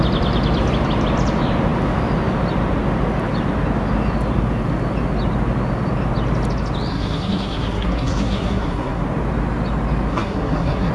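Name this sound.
diesel locomotive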